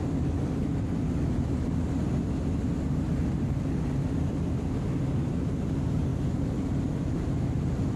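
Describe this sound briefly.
Helicopter in flight heard from inside the cabin: a loud, steady drone of rotor and engine.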